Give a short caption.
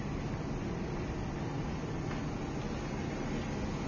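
Ro-ro car ferry's engines running with a steady drone and a constant low hum, heard from the open deck while the ship moves slowly through the harbour.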